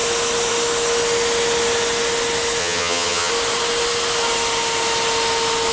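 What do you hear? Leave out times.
Wood router serving as the spindle of a homebuilt CNC machine, running continuously at high speed with a steady whine over a loud rushing noise.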